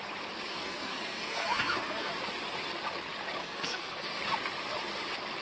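Small waterfall cascading over rocks: a steady rush and splash of falling water.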